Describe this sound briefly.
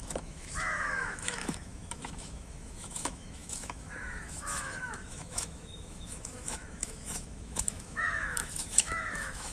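Crows cawing repeatedly in short bursts, over scattered sharp clicks and taps from a knife cutting meat on a wooden chopping block.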